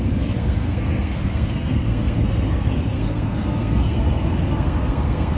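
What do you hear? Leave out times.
Wind buffeting the phone's microphone in a steady low rumble, over a faint even hiss of open-air beach ambience.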